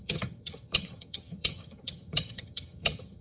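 Hand-operated bottle pump clicking with each stroke as it pumps gear oil through a hose into a manual transaxle: a sharp click about every two-thirds of a second, with fainter clicks between.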